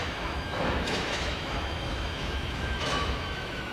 Bachweg, Ischgl, Österreich - Ischgl Dorf
Aussenaufnhame in Ischgl. Baulärm, Fahrzeuggeräusche.
Ischgl, Austria, 3 June 2019